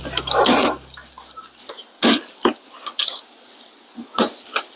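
Hand brayer rolled back and forth over wet acrylic paint on paper and a stencil, giving irregular clicks and ticks with short quiet gaps between them.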